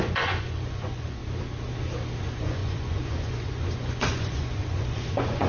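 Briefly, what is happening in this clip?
Metal hand tools and hardware clinking and clanking during bolt removal under a van.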